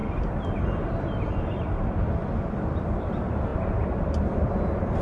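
Steady low outdoor background noise on the water with a few faint bird chirps early on. A louder rushing noise comes in near the end.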